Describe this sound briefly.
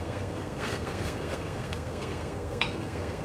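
Cloth rustling and rubbing as the metal halves of bypass pruners are wiped dry with a rag.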